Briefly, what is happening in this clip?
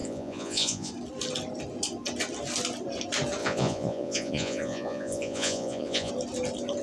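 Close-up eating sounds of a burger being chewed, with many short scattered clicks and crinkles from handling its paper wrapper and a plastic utensil, over a steady low hum.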